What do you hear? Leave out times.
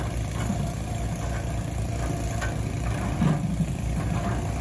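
Tata Hitachi Zaxis 120H excavator's diesel engine running steadily as it works, with scattered knocks and clanks of heavy rock in the steel bucket and dropping into the truck.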